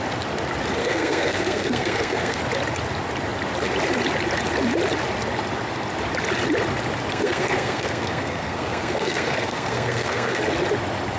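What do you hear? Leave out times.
Flowing river water rushing steadily, with small irregular splashes around a person wading waist-deep and hauling in a cast net.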